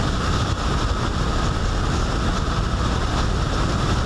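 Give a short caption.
Steady wind rush over the microphone with road and engine noise from a vehicle cruising at constant speed.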